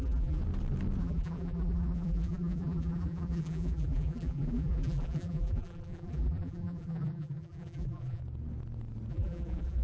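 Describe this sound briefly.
2006 Subaru Impreza WRX STI's turbocharged flat-four engine heard from inside the cabin as the car drives.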